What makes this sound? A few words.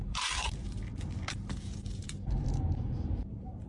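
foil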